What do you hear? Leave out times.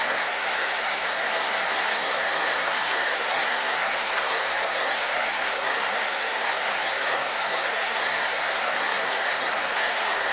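River water rushing steadily over a low rocky weir, an even faint hiss.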